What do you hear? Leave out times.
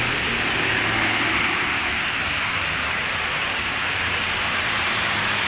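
Steady hiss of heavy rain and wet-road noise around a Nissan X-Trail, with a low hum underneath.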